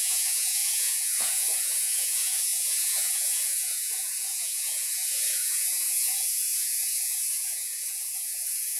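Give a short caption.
Beef rib meat sizzling steadily on a hot iron griddle, a constant high hiss with a few faint taps now and then.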